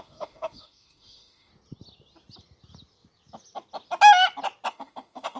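Chickens clucking in short bursts, with one loud, wavering call from a bird about four seconds in.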